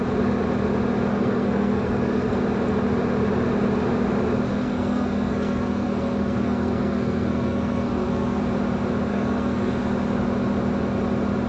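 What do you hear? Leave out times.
Inside a Solaris Urbino 18 III articulated diesel bus.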